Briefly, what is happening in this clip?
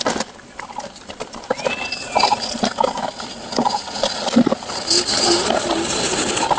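Machete cutting through wild plant stems close to the ground, with scattered snaps and clicks and the rustle of dry leaf litter being handled.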